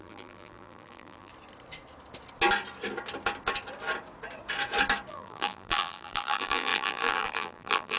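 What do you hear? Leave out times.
Irregular clicks and rattles of a steel tape measure being handled against the sheet-metal gramophone horn, with a few scattered clicks after.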